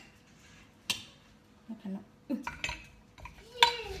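Wooden pestle knocking in a clay Thai mortar (krok) as ingredients for papaya salad are pounded, a few strikes in the second half with the loudest just before the end. A single sharp click comes about a second in.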